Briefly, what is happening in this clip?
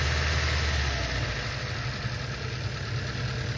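2017 Hyundai Tucson's direct-injection four-cylinder gasoline engine running steadily at idle under the open hood.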